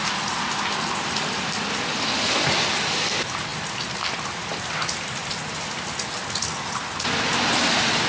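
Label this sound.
water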